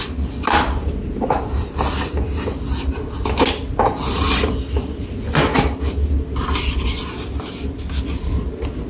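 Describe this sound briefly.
Hard plastic toy parts being handled and pushed together: faint rubbing and scraping, with a few sharp clicks.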